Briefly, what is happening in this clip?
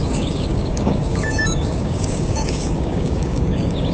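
Small birds chirping in short high calls over a steady low background hum of open-air noise.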